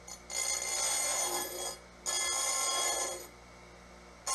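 Oregon bench chain grinder's motor running with a steady hum while its grinding wheel is dressed: three spells of grinding, a second or so each, as the dressing stone is pressed against the spinning wheel about half a second in, again at about two seconds, and near the end.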